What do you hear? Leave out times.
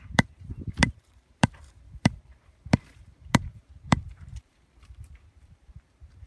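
A hatchet pounding a small wooden stake into hard ground.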